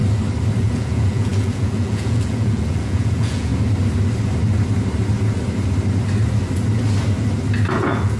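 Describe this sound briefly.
Cooking at a gas hob.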